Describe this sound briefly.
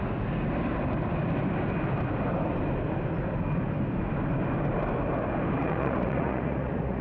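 Airbus A320-214's twin CFM56-5B turbofans at takeoff power, a loud steady jet roar with a thin whine on top. The higher part of the roar slowly fades as the airliner climbs away.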